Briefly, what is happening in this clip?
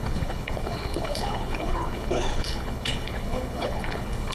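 Close chewing of dal puri and soybean curry, with scattered short clicks of the mouth.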